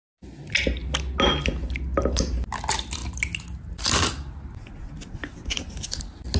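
Close-up food-prep handling sounds: sharp taps and knocks of glass and plastic tableware. About four seconds in, liquid pours briefly into a plastic cup. Near the end, the foil lid of a Yakult bottle crinkles as it is peeled off.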